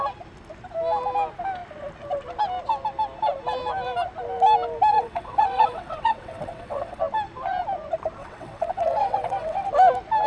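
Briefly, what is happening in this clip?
A flock of whooper swans calling: many overlapping honking calls with no break.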